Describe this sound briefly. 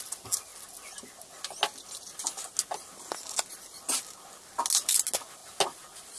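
Small metal rivets clicking and clinking as they are handled from a loose pile on a wooden bench and fitted through holes in leather pieces. Scattered sharp clicks.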